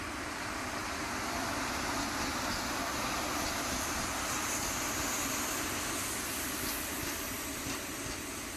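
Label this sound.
passenger train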